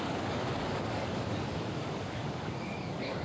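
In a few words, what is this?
jet engine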